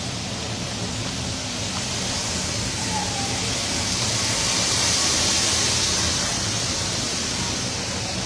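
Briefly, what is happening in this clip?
Running noise of a passenger train heard from inside the carriage.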